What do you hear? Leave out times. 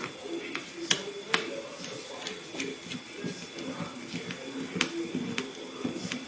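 Scattered small sharp clicks and taps of a screwdriver and plastic laptop lid parts being handled, a few of them louder, over a faint murmur of voices.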